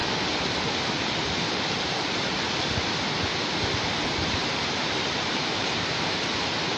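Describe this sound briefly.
Heavy rain falling steadily.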